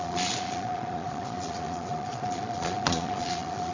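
Bread dough being kneaded by hand on a floured stainless-steel worktop: quiet soft pats and rubs, with one slightly louder knock about three seconds in, over a faint steady whine.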